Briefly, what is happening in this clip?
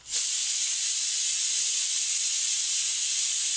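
Pigeon aluminium pressure cooker venting steam.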